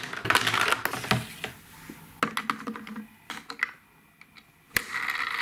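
Plastic toy parts clicking and tapping as a Paw Patrol Skye figure goes down the plastic slide of the Lookout playset and is set into her toy helicopter. About four and a half seconds in, a sharp click is followed by a steady whirring as the helicopter is pushed along.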